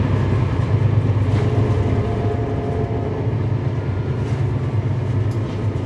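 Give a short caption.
Interior sound of a 2011 NABI 416.15 transit bus with a Cummins ISL9 inline-six diesel, heard from on board as the bus runs in service.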